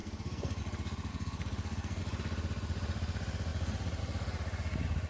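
An engine running steadily nearby: a low, even drone with a fast regular pulse that holds at one level.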